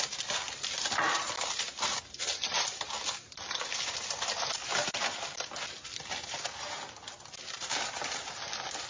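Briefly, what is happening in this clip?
Packaged snack pouches crinkling and clicking as they are handled and dropped into a clear plastic bin, with a cardboard box rustling.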